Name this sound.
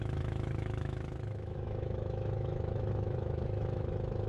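boat engine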